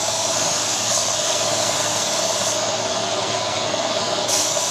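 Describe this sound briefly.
Compressed-air spray gun hissing steadily as it sprays lacquer onto a wooden door, over a steady machine hum.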